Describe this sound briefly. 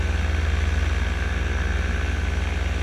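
Paramotor engine and propeller running steadily in flight.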